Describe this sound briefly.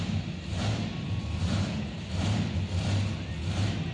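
Monster truck engine running loud, its revs rising and falling in quick repeated pulses as the truck turns on the dirt.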